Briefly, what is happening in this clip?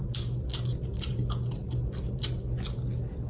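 A person chewing and biting food close to the microphone, with many short irregular mouth clicks, over a steady low hum.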